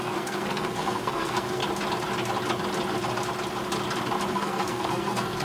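Steady electrical or mechanical hum with a constant pitch, under scattered faint ticks as a craft knife cuts through a sheet of polymer clay on a tile.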